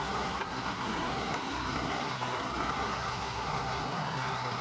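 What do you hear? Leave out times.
The 13-horsepower Honda gas engine of a BCS 749 walk-behind tractor running at full throttle, driving a Berta 26-inch flail mower's spinning blade drum as it mows through old cornstalks and cowpea vines. The sound is steady.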